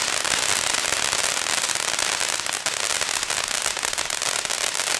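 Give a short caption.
Diamond Cool & Hot fountain firework burning.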